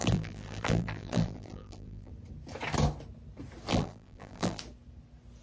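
About six short, sharp thuds and knocks, spread unevenly with quiet between them.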